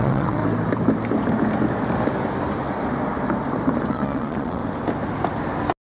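Road traffic on a busy road, with a low engine hum from a passing vehicle that fades about a second in. The sound cuts off suddenly near the end.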